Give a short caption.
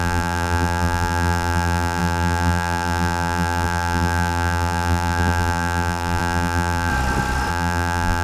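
Camera drone's motors and propellers whining steadily as it hovers, with a gusty low rumble of wind buffeting the microphone.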